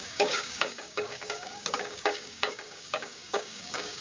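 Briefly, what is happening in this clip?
Chopped garlic and red onion sizzling in hot oil in a frying pan, stirred with a utensil that scrapes and clicks against the pan many times.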